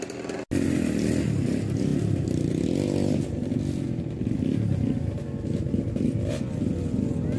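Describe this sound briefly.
Dirt bike engines revving up and down in the distance, their pitch rising and falling again and again.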